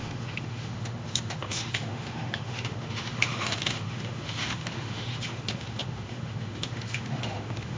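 Two people chewing chicken nuggets, with scattered small mouth clicks and smacks over a steady low hum.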